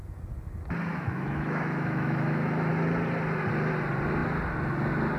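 Old Jeep's engine running steadily under load as it climbs a muddy trail, starting abruptly about a second in; before that, only a low wind rumble on the microphone.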